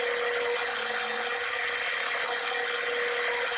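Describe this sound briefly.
Benchtop drill press running and boring into a hardwood block: a steady motor whine over the hiss of the bit cutting.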